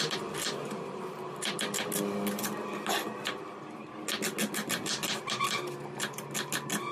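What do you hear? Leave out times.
Kitchen knife chopping a red onion on a wooden cutting board.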